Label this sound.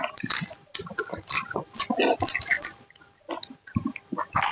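chewing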